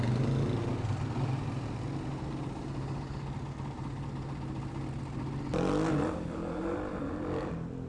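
A motor vehicle engine running nearby, loud at first and then fading to a steady low hum, with a brief louder surge about five and a half seconds in.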